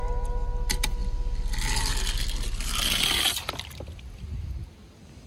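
A small die-cast toy fire truck splashes into a plastic tub of water about one and a half seconds in, a splash lasting about a second and a half, after a click about half a second in.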